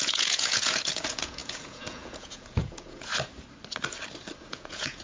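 A foil Panini Euro 2012 trading-card packet crinkling and tearing as it is ripped open by hand, then the cards inside rustling and clicking against each other as they are pulled out and fanned.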